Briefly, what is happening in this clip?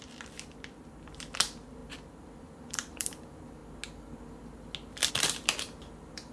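Clear plastic packaging crinkling and crackling as it is picked up and handled, in several short bursts.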